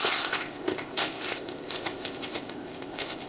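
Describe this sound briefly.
Spoon stirring and scraping in a stainless steel bowl, mixing packet soup powder into water.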